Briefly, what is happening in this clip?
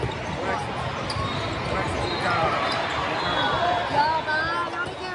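Volleyball tournament hall: many voices chattering, with scattered sharp thuds of balls being hit and bouncing on the courts, and short high tones now and then.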